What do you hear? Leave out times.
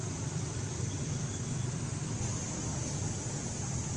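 Steady outdoor background noise: a constant high-pitched hiss or drone over a low rumble, with no distinct calls or knocks.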